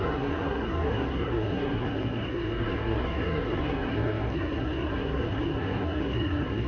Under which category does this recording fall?
Sound effects > Other